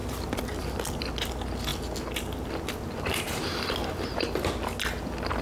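Close-miked biting and chewing of a glazed doughnut and then a pizza crust dipped in blue cheese dip: a run of short mouth clicks and smacks, with a few sharper ones between about three and five seconds in.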